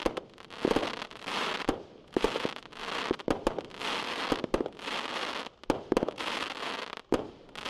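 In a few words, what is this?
firework cake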